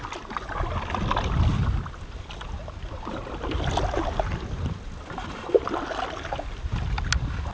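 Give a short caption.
Canoe paddles dipping and pulling through lake water.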